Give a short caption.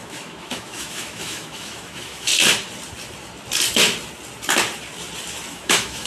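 Plastic gift wrapping crinkling and rustling in five or six short bursts as a wrapped gift is pulled open by hand.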